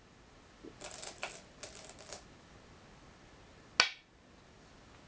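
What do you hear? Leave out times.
Go stones played on a wooden go board.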